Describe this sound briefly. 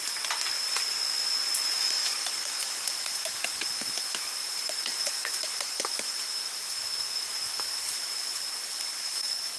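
Insect buzzing on one steady high pitch.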